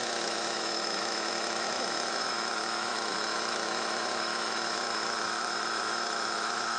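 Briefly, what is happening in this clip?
Nitro RC car glow engine on its first start-up: a rapid run of cranking pulses.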